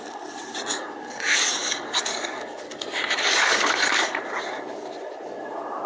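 Paper rustling in two short spells, about one and a half seconds in and again, louder, around three and a half seconds in, over a faint steady hum.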